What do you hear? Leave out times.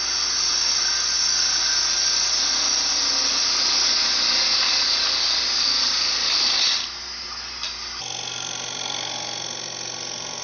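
Bowl gouge cutting the outside of a cherry bowl blank spinning on a Carbatec mini lathe: a steady hiss of the cut over the lathe motor's hum.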